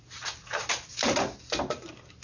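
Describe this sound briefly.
A few light clicks and knocks of handling.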